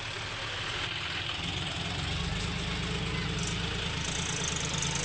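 Diesel tractor engine running at idle with a steady low throb, getting louder about one and a half seconds in.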